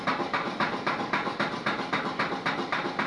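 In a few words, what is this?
hammer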